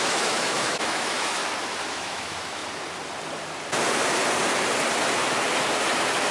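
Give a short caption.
Surf on a rocky beach: a steady rushing hiss of water.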